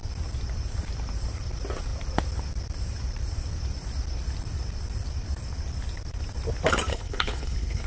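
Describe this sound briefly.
Night-time crickets chirring steadily in a high, even band.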